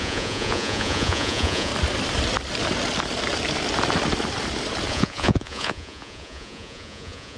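Water rushing and splashing steadily. About five seconds in there are a few sharp knocks, and after them the water sound is quieter.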